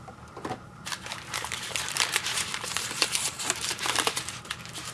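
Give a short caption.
Plastic granola bar wrappers crinkling as they are handled. The crinkling comes in irregular bursts.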